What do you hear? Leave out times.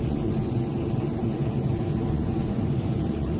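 Steady rumble of a single-jet Aermacchi MB-339 trainer in flight, heard from inside its cockpit: engine drone mixed with rushing air.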